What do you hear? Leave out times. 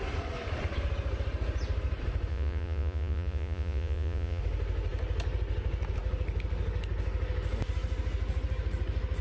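Yamaha NMAX 2020 scooter being ridden: its engine running with wind and road noise on the microphone.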